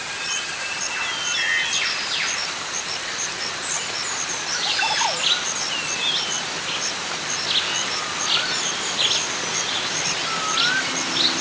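Several birds chirping and calling over a steady background hiss: short whistled notes and rising or falling chirps, with one high note repeating evenly about twice a second.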